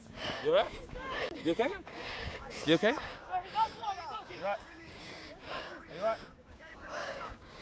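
Young footballers shouting and calling to each other across an open grass pitch, many short overlapping calls with the words unclear.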